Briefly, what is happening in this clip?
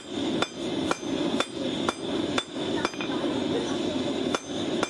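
Hand hammer blows on red-hot rasp steel on an anvil, forging it into a blade.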